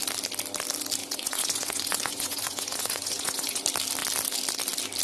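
Curry leaves, mustard seeds and cumin spluttering in hot oil in a stainless steel kadhai: a dense, rapid crackle of tiny pops over a frying hiss. This is the sign of oil hot enough for a tempering (tadka).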